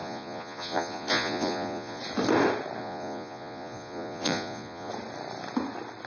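A kitten purring faintly and steadily, broken by a few knocks and rustles, the loudest a single thump about two and a half seconds in.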